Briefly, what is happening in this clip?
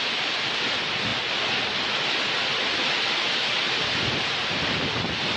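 Very heavy tropical downpour drumming steadily on a corrugated roof overhead, with strong wind gusting on the microphone.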